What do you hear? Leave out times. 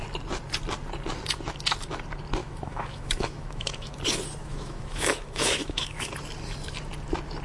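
A person biting and chewing braised meat, with many small, irregular mouth clicks and smacks.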